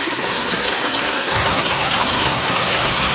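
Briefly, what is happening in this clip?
Shallow creek water running and trickling over rocks in a small pool, a steady rushing.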